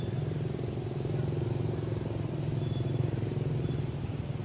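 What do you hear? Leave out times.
A motor vehicle engine running steadily with a low rumble. Faint short high chirps come now and then over it.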